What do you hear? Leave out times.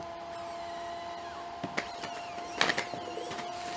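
Boston Dynamics Atlas humanoid robot's hydraulic system whining steadily as the robot walks and lifts a box, its pitch creeping up slightly. Sharp clicks and knocks from its feet, joints and the box come throughout.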